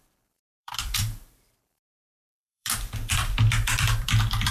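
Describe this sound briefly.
Typing on a computer keyboard.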